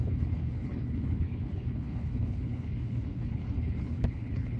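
Steady rumble of a Hikari Shinkansen running, heard from inside the passenger cabin, with a faint high whine over it.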